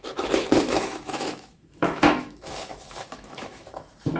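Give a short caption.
Heavy taped kraft paper and a plastic liner being torn and peeled back by hand, rustling and crinkling in irregular bursts.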